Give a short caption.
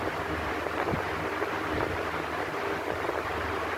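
Electric fan running steadily: an even rush of air over a low motor hum.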